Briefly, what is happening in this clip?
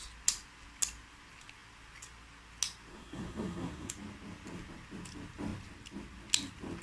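Close-up chewing and crunching of crispy deep-fried whole small birds, skin and small bones cracking between the teeth in irregular sharp crunches, with the fried birds torn apart by hand.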